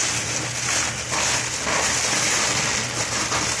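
Handling noise: rustling and scraping with a sharp click about one and a half seconds in, over a steady hiss.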